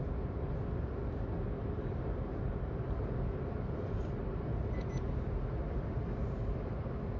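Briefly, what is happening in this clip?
Car cruising at highway speed, heard from inside the cabin: a steady drone of tyre and engine noise.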